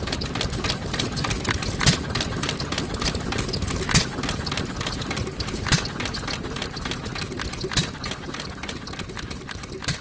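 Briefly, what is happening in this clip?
ARCO Type GH 2 hp hit-and-miss engine running.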